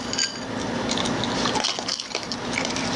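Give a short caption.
A raccoon handling food in a bowl and moving about on a hard floor: a continuous run of small clicks, taps and scrapes from its paws and claws, over a low steady hum.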